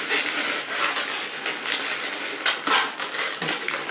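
Inflated latex twisting balloons being squeezed and rubbed against one another, giving scattered squeaks and rubbing noises, the sharpest a little under three seconds in.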